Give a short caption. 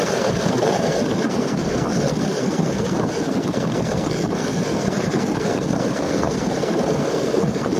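Passenger train carriage running steadily on the rails, an even rumble and rush of wheel and air noise heard at an open window, with no break or change.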